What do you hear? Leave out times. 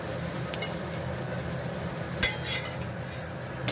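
Egg paratha sizzling as it fries on a flat tawa griddle, with a steel spatula scraping and clicking against the pan several times as the paratha is lifted and turned, the clicks bunched in the later half.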